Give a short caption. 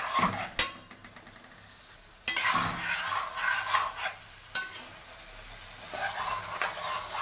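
Metal spatula stirring and scraping through a thick, sizzling tomato-and-jaggery chutney in a metal kadai, in about four spells of stirring with sharp knocks of the spatula against the pan between and within them. A faint sizzle carries on in the pauses.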